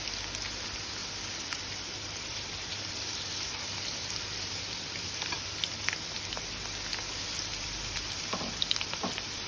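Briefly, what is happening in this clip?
Batter-coated chicken pieces shallow-frying in hot oil in a pan: a steady sizzling hiss dotted with small crackles and pops.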